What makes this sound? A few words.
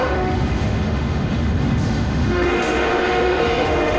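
train horn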